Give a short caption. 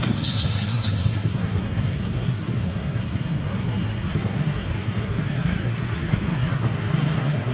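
Steady low rumble of road traffic.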